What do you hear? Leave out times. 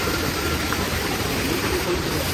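Steady rushing noise of flowing water from the stream and falls near the trail.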